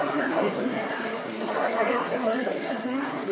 Soundscapes > Urban
Field recording taken in the square of a small mountain village in the Maritime Alps in Italy, at 10 a.m., when the few people present are shopping in the shop and having breakfast at the bar. In the background, the sound of coffee cups and glasses, people talking, the trickling of a fountain, birds (Italian sparrows, swallows) and the slow flow of quiet life.